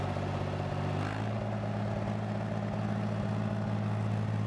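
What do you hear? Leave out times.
Long 360 tractor engine running steadily as the tractor is driven slowly around.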